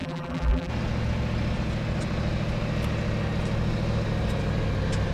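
Offroad buggy's engine running steadily at low revs as the buggy drives slowly, with no revving.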